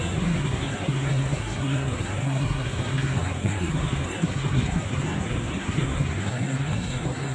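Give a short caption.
Steady outdoor noise of splashing water with a low, pulsing engine hum underneath.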